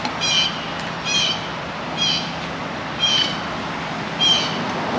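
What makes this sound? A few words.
animal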